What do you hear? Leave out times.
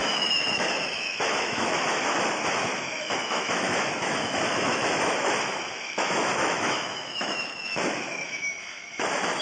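Street fireworks going off continuously as a dense hissing crackle, with several whistles that fall in pitch.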